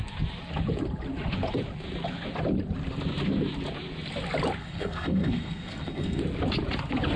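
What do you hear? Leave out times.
Wind rushing over the microphone and water slapping against the hull of a small boat, in an uneven series of knocks and thumps.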